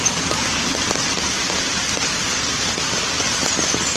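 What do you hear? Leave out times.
Rain falling steadily on muddy ground and puddles, a constant even hiss.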